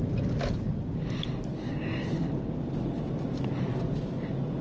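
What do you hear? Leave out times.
Steady low road and tyre rumble inside the cabin of a 2023 Chevy Bolt EUV electric car driving at low speed, with no engine note.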